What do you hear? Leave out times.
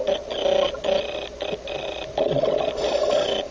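Scuba diver's breathing through a regulator, heard underwater: a rumbling rush of exhaled bubbles that surges and eases, broken by many brief gaps.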